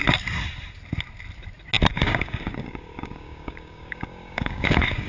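Camera handling noise: irregular knocks, bumps and scuffs close to the microphone, loudest about one and a half seconds in and again about four and a half seconds in.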